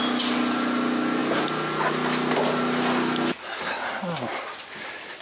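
Steady hum of a generator, a level drone made of several even tones, that cuts off suddenly a little under three and a half seconds in. After that only quieter outdoor background remains.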